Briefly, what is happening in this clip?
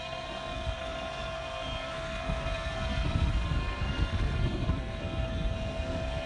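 Tractor running under load while driving an Alpego rotary tiller bed-former.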